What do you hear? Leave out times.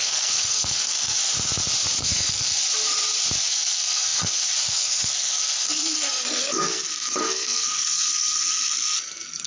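Diced brinjal and potato sizzling in hot oil in a kadai as a steady hiss, sautéing, with scattered clinks and knocks against the pan.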